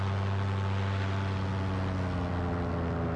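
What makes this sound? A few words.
paramotor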